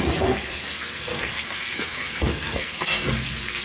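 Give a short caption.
Blacktail venison steaks sizzling in hot oil in a frying pan: a steady hiss with a few sharp clicks.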